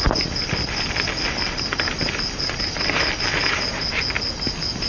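Crickets chirping at night in a steady, even pulse of about six chirps a second, with a higher continuous trill above it. Light rustling runs underneath, and a single sharp click sounds about a third of a second in.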